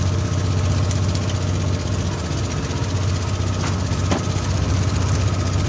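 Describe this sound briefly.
A fishing boat's engine running steadily, with a steady low hum and overtones.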